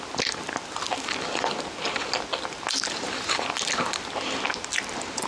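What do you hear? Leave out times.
A child chewing a soft sandwich.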